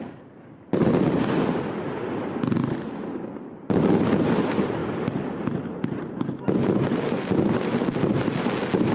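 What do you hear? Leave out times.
Triplex TXB706 'Powder Play' fireworks battery, 130 shots of 20–30 mm, firing a rapid, dense stream of launches and bursting, crackling stars.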